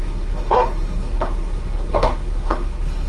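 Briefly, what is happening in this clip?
Hand tool working on metal motorcycle parts.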